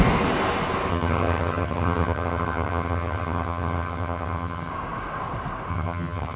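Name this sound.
train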